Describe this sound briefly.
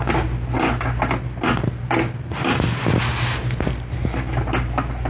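Plastic Lego bricks clicking and rattling as they are handled.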